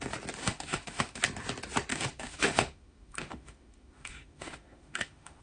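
Tarot cards being shuffled and handled by hand: a fast run of small card clicks for about three seconds, then a few separate clicks as a card is pulled from the deck.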